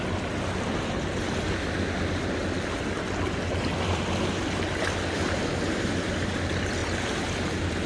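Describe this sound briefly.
Small sea waves washing and lapping over shore rocks: a steady, even wash of water with no single large breaker standing out. A steady low hum lies underneath.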